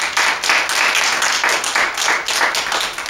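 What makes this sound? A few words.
applause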